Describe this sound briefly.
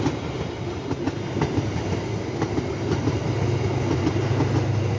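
Diesel-hauled passenger train passing close by at slow speed, held back by a signal.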